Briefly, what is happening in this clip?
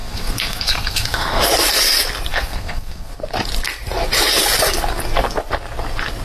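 Close-up eating sounds: bites of soft-boiled egg, slurping of spicy instant noodles and chewing, as a run of short clicks and several longer slurps.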